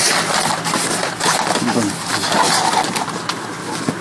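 Clicks and rustles of the Smart Fortwo cabrio's soft-top rear section and its plastic rear window being handled, with a pigeon cooing behind them.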